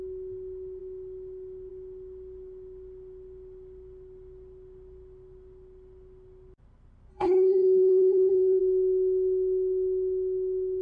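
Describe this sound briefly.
Tuning fork of about 375 Hz on a wooden resonator box, ringing as one steady pure tone that slowly fades.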